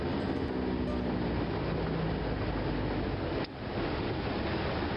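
70 hp Evinrude outboard motor running at cruising speed, blended with a steady rush of wind and water against the hull. The noise dips briefly about three and a half seconds in.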